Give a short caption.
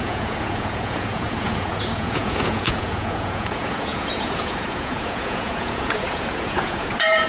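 Shallow rocky stream trickling steadily.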